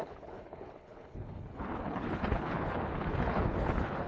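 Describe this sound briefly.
Wind buffeting the microphone over the rumble of a gravity-powered kart's tyres rolling downhill on loose slate gravel.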